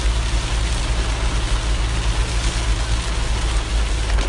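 Inside a moving car in heavy rain: a steady low rumble from the car and the wet road, with an even hiss of rain on the car.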